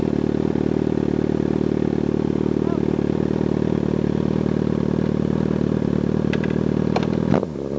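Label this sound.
motorcycle engine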